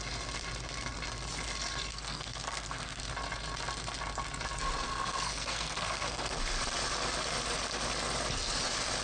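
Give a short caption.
Slabs of firm tofu sizzling in hot oil in a nonstick frying pan.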